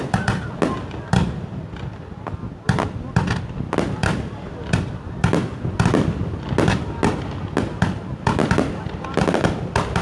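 Aerial fireworks launched from the ground, firing an irregular string of sharp bangs, about two or three a second. There is a short lull about one and a half seconds in and a rapid cluster of shots near the end.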